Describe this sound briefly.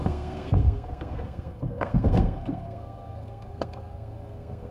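BMW 4 Series Convertible's folding hardtop starting to open. A series of mechanical clicks and thunks.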